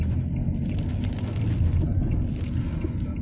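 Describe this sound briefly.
Inside a moving car in the rain: steady low engine and tyre rumble on a wet road.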